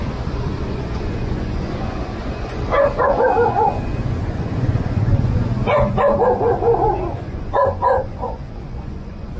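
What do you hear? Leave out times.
A dog barking in short, sharp barks.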